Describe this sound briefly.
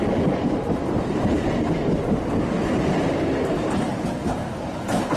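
Newag Impuls electric multiple unit pulling away and accelerating. Its traction drive whines in tones that climb in pitch in steps as it gathers speed, and it grows louder as it comes closer.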